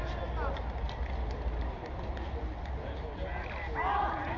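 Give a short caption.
Wind rumbling on the microphone over the rolling of bike tyres on a concrete court.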